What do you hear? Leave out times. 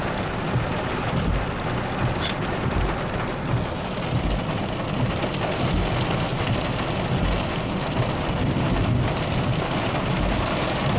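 Heavy rain pounding steadily on a car's roof and windshield, heard from inside the car, with a few sharp ticks of drops.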